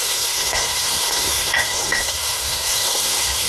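Chopped onion, tomato, chicken and freshly added diced carrot sizzling in oil in a pan, stirred with a wooden spatula. The spatula knocks against the pan three times, the sharpest about one and a half seconds in.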